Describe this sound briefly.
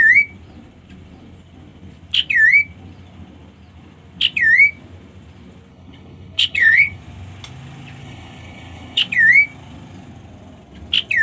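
Chestnut-capped babbler (kaso-kaso) singing.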